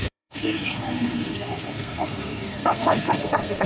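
Chicken clucking: a quick run of about six short clucks in the last second, over a steady high-pitched whine.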